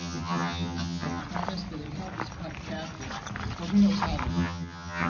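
Two young husky-type dogs playing together, with short, broken dog vocalisations, and people's voices in the background.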